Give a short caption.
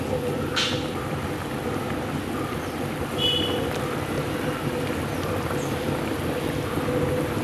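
Steady rushing noise with a faint constant hum from a stove burner heating a large aluminium pot of fish curry gravy.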